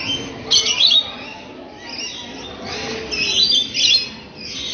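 Rainbow lorikeets squawking: several clusters of loud, high-pitched screeches, about a second in, again near three seconds and near four seconds in.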